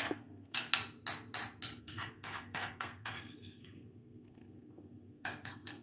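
Metal spoon tapping and scraping inside a small ceramic bowl of garlic-ginger paste: a quick run of light clinks, about four or five a second, for three seconds or so, then a pause and a few more clinks near the end.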